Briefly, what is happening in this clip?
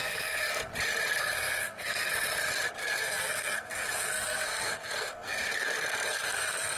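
A turning tool cutting a redwood blank spinning on a wood lathe: a rough scraping hiss, broken by short gaps as the tool is lifted off and set back on, over the steady hum of the lathe motor.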